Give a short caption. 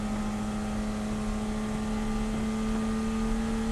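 BMW E30 race car's straight-six engine at full throttle, its pitch rising.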